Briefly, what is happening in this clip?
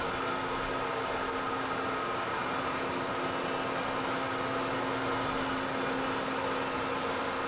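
Steady machine hum with a few held whining tones from a powered-up Citizen L20 CNC Swiss-type screw machine. Its pumps and fans run without a break, with no cutting heard.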